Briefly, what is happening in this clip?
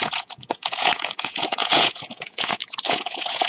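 Foil trading-card pack wrapper crinkling and being torn open by hand: an irregular crackle.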